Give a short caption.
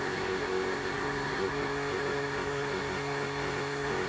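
Electric high-pressure PCP air compressor running steadily under load, mid-way through filling an air tank toward a 20 MPa (3,000 psi) target. A constant drone with several fixed tones, no change in speed.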